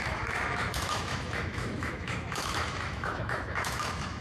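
Sharp, echoing taps of badminton rackets striking shuttlecocks in a sports hall: a few irregular strikes, the sharpest about one, two and a half and nearly four seconds in.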